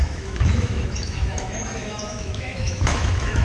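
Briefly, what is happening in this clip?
Badminton being played on a hardwood gym floor.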